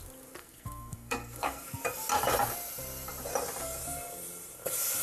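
Salt water sprinkled by hand onto the hot inner walls of an empty pressure cooker over a gas flame, sizzling. The metal cooker clanks and clinks several times near the middle, and a louder hiss of sizzling sets in suddenly about four and a half seconds in.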